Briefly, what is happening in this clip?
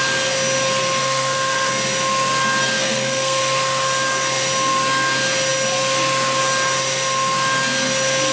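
Heavy-duty four-flute 10 mm end mill turning at 7,200 RPM in a CNC mill, cutting hardened 50 HRC medium-carbon steel at a fast feed: a steady whine of several held tones over a continuous hiss.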